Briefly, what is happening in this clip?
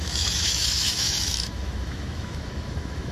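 Steady low rumble of the boat and wind buffeting the microphone.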